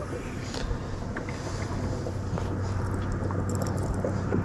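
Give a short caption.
Electric trolling motor running with a steady low hum.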